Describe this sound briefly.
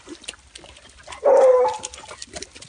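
Hounds barking.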